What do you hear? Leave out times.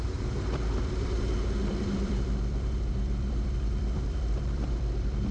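Motorcycle engine running steadily at road speed, its pitch shifting a little up and down, under a heavy rush of wind and road noise on the camera microphone.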